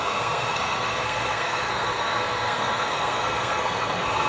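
Heat gun blowing steadily, an even rushing hiss at a constant level.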